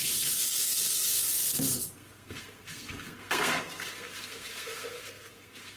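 Kitchen tap running into a sink in a steady rush, shut off about two seconds in; a short knock follows about three and a half seconds in, then faint handling noise.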